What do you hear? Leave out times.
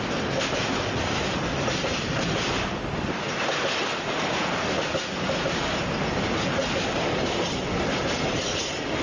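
Intermodal freight train rolling past: wagons loaded with semi-trailers and containers rumble, their wheels clacking over the rail joints again and again.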